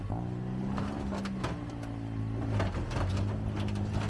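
An off-road vehicle's engine running under load, its revs dipping and rising a few times. Several sharp knocks and clatters sound over it, about one and a half seconds in and again about three seconds in.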